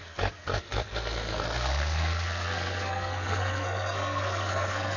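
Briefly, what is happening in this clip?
Ford 8210 tractor's six-cylinder diesel engine working under load as it pushes dirt with a front blade: it surges loud in long pushes and eases off between them, revving up and down. Clusters of sharp knocks come in the quieter stretches.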